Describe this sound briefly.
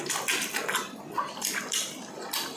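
Wet eating sounds.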